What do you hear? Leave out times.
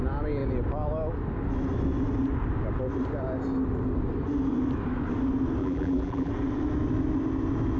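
Wind buffeting the microphone of a moving electric scooter, over a steady electric motor hum whose pitch drifts slowly up and down with speed.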